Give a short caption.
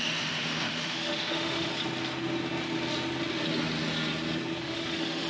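John Deere 1025R compact tractor's three-cylinder diesel running under load, driving a PTO flail mower that is shredding blackberry vines.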